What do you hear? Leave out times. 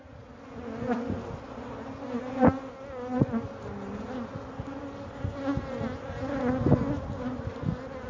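Honeybees buzzing in a dense crowd close to the microphone: a steady, many-voiced drone with frequent sharp clicks.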